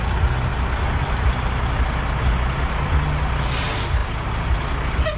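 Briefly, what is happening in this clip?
Big-rig diesel engine idling with a steady low rumble.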